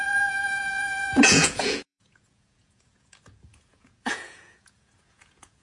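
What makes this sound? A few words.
cat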